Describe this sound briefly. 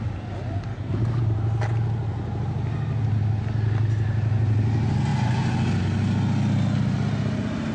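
Motorcycle trike towing a small trailer riding past.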